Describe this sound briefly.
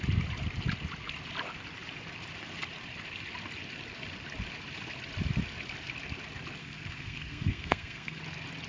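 Steady trickle of flowing water.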